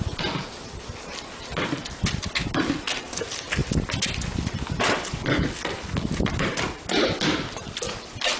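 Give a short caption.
A basketball being dribbled and bouncing on a concrete driveway: sharp slaps in irregular runs.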